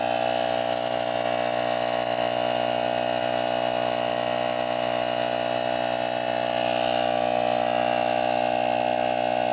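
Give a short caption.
Portable electric tyre-inflator air compressor running steadily, pumping air through a fitted tyre valve into a dry-powder fire extinguisher to re-pressurise it. Its motor buzz holds one even pitch.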